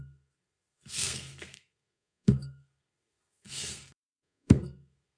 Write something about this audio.
Sound effects > Objects / House appliances
Glass - Set and place
Place a glass on the table and move it forward on a napkin. * No background noise. * No reverb nor echo. * Clean sound, close range. Recorded with Iphone or Thomann micro t.bone SC 420.
bell, celebration, champagne, chic, classy, cling, french, posh, tchin-tchin, toast, wed, wine